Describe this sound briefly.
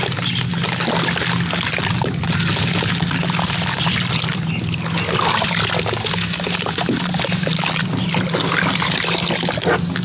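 Hands crumbling chunks of wet cement-sand over a bucket of water: gritty crunching and crumbling, with bits trickling and splashing into the water.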